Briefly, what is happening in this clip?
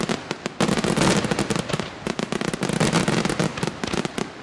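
Aerial fireworks display: many shells bursting in quick succession, a dense run of bangs and pops.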